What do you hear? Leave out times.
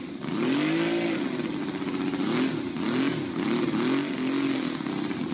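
Saito FA-90R3 three-cylinder four-stroke radial model aircraft engine running on a test stand. It is throttled back and opened up again several times, the pitch falling and rising.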